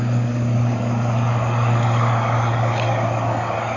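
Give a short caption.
Steady, loud jet airliner engine roar with a strong low hum.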